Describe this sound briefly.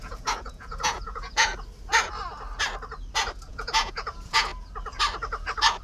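Fowl clucking.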